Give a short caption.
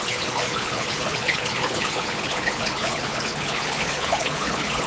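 Aquarium filter and aeration running.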